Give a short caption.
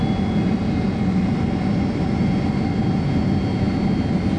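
Cabin noise inside a Boeing 767-300 airliner on descent: a steady rush of airflow and jet-engine noise, heard from a forward seat. Faint, steady whining tones sit above the rush.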